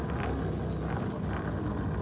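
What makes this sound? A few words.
skateboard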